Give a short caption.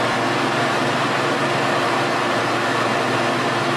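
Steady cockpit noise of a T-38 Talon jet trainer in flight: an even rushing of air and its twin turbojet engines, with a faint steady hum underneath.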